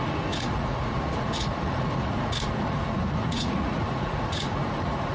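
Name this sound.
wall clock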